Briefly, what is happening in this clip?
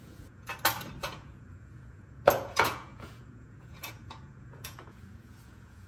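Household objects being handled: a scattering of short clicks, knocks and clatters.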